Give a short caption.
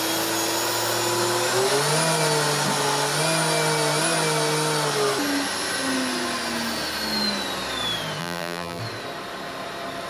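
Electric motor driving a 3D-printed ABS clutch with a plywood friction plate, running under load with a wavering pitch.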